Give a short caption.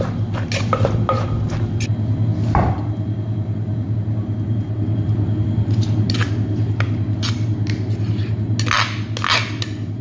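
Kitchen utensils clattering: a wooden pestle and spoon knock and scrape in a mortar as papaya salad is tossed.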